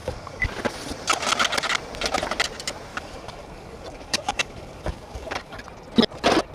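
Kitchen utensils clicking and clinking against metal cookware: chopsticks and spatula on a steel bowl and pans. A denser run of quick clatter comes about one to two and a half seconds in.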